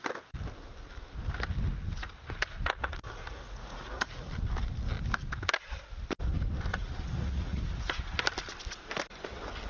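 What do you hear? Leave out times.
Skateboard with loose trucks rolling on a rough asphalt court in several separate runs of low rumble, with sharp wooden clacks of the tail popping and the board landing and slapping the ground during ollie and kickflip attempts.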